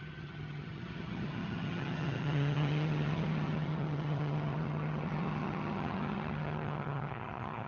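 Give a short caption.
Renault Austral's 1.3-litre four-cylinder petrol engine accelerating.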